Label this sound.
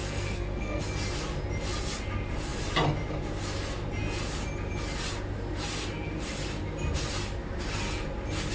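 roti cooking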